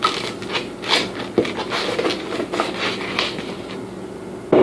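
Plastic bag rustling and crinkling as it is handled, in short irregular bursts, with one sharp knock near the end.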